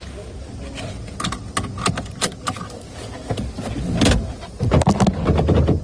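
Clicks, knocks and rustling of a phone being handled and swung about inside a car, busiest about four to five seconds in.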